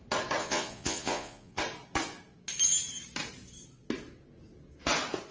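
Ceramic plates being smashed one after another on a hard floor: a series of about a dozen sharp, irregularly spaced crashes.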